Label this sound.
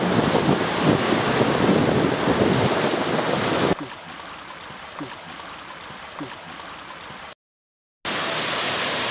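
waterfall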